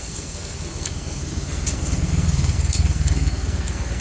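A passing vehicle's engine, a low hum that builds to a peak about halfway through and then fades. A few sharp clicks come through it, crunches of crisp green mango being chewed.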